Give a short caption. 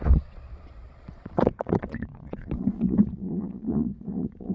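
Creek water heard through a phone's microphone held under water: a muffled, low sound of moving water.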